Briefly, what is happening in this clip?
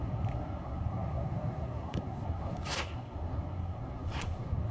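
Hand tool work on scrap aluminum extrusion: scraping and working at the metal.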